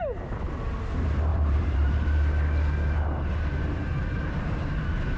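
Rushing water and a heavy low rumble as a racing mat slides at speed through an enclosed water-slide tube, with wind on the microphone. A short falling whoop from the rider trails off at the very start.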